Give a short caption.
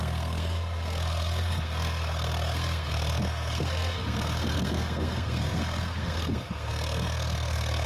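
New Holland 3600 tractor's diesel engine running steadily while it pulls a tine cultivator through the soil.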